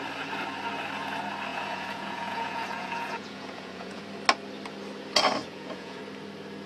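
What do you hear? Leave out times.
A 78 rpm record playing out on an acoustic gramophone, the soundbox giving a dense scratchy sound from the groove.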